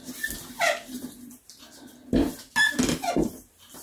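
Wooden rolling pin knocking and rolling over dough on a tabletop, with a few short high squeaks; the loudest knock comes a little past halfway.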